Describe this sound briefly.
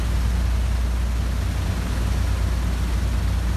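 Shale shakers of a drilling-mud solids-control system running, their vibrator motors shaking the screens as wet cuttings pour off: a loud, steady machinery noise with a deep hum.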